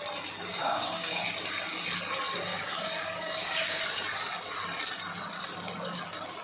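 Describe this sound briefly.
Dosa batter sizzling on a hot nonstick tawa as a ladle spreads it in circles, a steady hiss with light scraping of the ladle.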